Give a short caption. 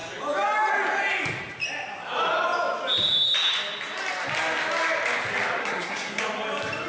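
A volleyball rally in a large gym.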